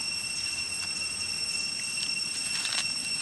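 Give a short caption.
Steady outdoor background: a constant high-pitched whine over a low rumble.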